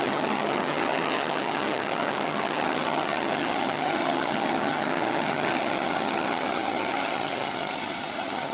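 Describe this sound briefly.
Rough surf breaking on a sandy beach and washing up the shore: a continuous rushing wash that swells each time a bigger wave breaks.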